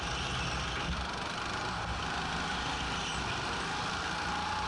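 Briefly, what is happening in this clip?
Go-kart engine running hard, heard from an onboard camera on the kart.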